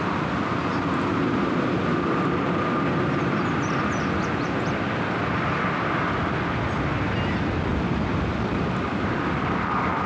USACE EDP Romeoville, IL, USA - Asian Carp Electric Fence Dispersal Barrier
The last line of defense in an ecological nightmare scenario in the making. This site along the Illinois Canal, between an oil refinery and a coal pile, is the US Army Corps of Engineers latest, experimental attempt to keep the invasive Asian Carp from migrating past Chicago and into Lake Michigan. The water just north of this bridge is charged using sunken electrodes, thus discouraging the asian carp (and most other fish) from swimming further north, towards the city of Chicago and, eventually, invading the Great Lakes beyond. Natural echo enhanced by bridge acoustics.